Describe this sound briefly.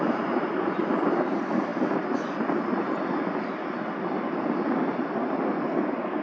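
Boeing 767-200 airliner taxiing past with its two jet engines at low power: a steady, even rush of engine noise.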